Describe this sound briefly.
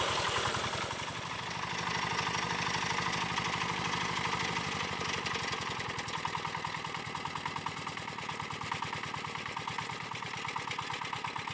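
Single-cylinder diesel engine of an old two-wheel hand tractor running with a steady firing beat as it works through a flooded rice paddy.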